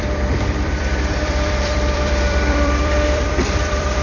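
Truck-mounted boom concrete pump running steadily as it pumps ready-mix concrete: a deep, even engine drone with steady higher tones over it and a few faint clicks.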